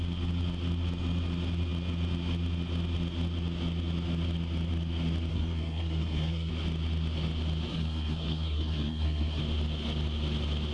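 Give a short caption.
A De Havilland Canada DHC-6 Twin Otter's Pratt & Whitney PT6A turboprop engines and propellers, heard from inside the cabin as the aircraft comes in to land and rolls along the runway.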